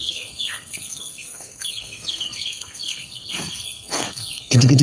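Rapid, high, falling cheeping calls of small birds keep on and off. Near the end a loud, low call with a steady pitch sets in close to the microphone.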